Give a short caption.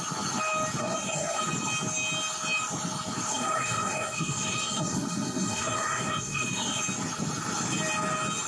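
CNC router carving a scrolled relief into a wooden board.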